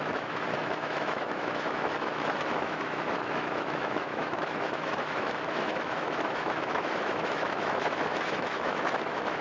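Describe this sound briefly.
Steady road and wind noise heard from inside a moving car at highway speed, with a faint, even engine hum underneath.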